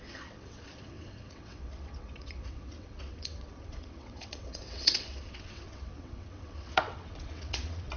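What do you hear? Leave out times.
Close eating sounds of pani puri: crisp puris crunching and being chewed, with a few sharp cracks, three of them louder, as the hollow shells are bitten or broken open. A steady low hum sits underneath.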